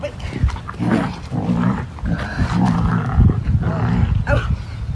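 Dog growling while it tugs on a toy, in uneven growls through the middle few seconds.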